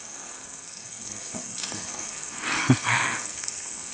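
Steady high-pitched drone of insects in the jungle undergrowth. About three seconds in, a brief rustle with a sharp click as brush or gear is handled.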